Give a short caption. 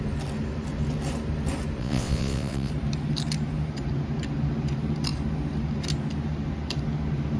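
Small wire brush scrubbing stripper residue out of the grooves of wooden cabinet molding. The bristles scratch and tick irregularly.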